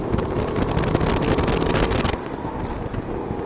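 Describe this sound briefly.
Go-kart driving at speed.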